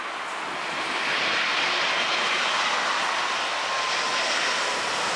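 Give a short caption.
Airbus A340-600's four Rolls-Royce Trent 500 turbofans at approach power as the four-engined airliner flies low on final approach.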